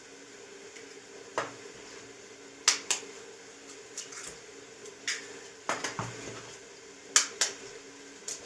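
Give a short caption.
Eggs being cracked against the rim of a plastic mixing bowl.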